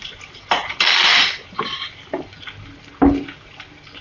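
A spatula scraping and knocking against a non-stick frying pan as a rolled omelette is pushed across it: a half-second scrape about a second in, and a few short knocks, the loudest about three seconds in.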